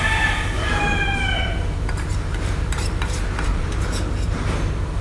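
A rooster crowing once, a drawn-out call of about two seconds that dips slightly in pitch toward its end, over a steady low hum. After it come light clicks as stir-fried filling is tipped from the pan into a bowl.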